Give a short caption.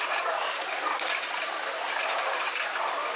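Pigeons pecking seed off a tiled ledge: rapid, irregular clicks of beaks striking the tile, played at double speed.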